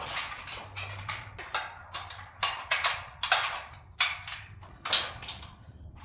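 Steel scaffolding parts and their locking pins clicking and knocking as a side support is fitted to the end frame and pinned in place: a string of irregular sharp metal clicks and light knocks.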